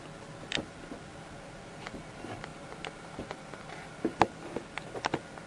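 Irregular light taps and clicks of a cat's paws and ceramic bowls on a wooden tabletop, about a dozen, the loudest a little past the middle.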